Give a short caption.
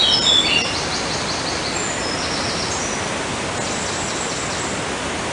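Birds calling in woodland over a steady outdoor hiss.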